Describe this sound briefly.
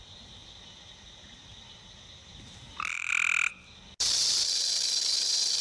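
Frogs calling.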